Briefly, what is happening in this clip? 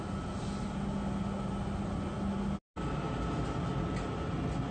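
NJ Transit commuter train, led by an ALP-45DP locomotive, rolling into the station and passing close by, with steady rail rumble and wheel squeal.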